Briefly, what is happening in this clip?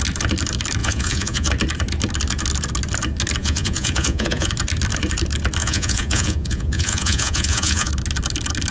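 Fast, continuous typing on a Ducky One 2 Mini 60% mechanical keyboard with Cherry MX Brown tactile switches: a dense run of keystroke clicks with a few short pauses.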